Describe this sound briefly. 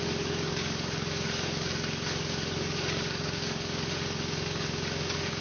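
Gas-engine-driven Rol-Air wheelbarrow air compressor running steadily at an even speed, its small engine turning the pump through a freshly tightened V-belt.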